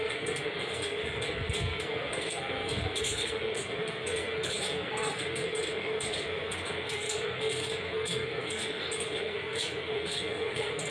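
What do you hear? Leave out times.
Eating sounds: a person chewing and handling food, with scattered small clicks and taps, over a steady hum.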